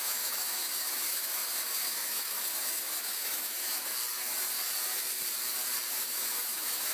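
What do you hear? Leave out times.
Tesla coil discharging sparks into the air.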